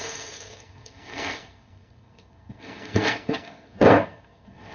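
Kitchen handling noises: a rustling hiss that fades within the first second, a few soft scrapes and clatters around three seconds, then one sharp knock about four seconds in, the loudest sound.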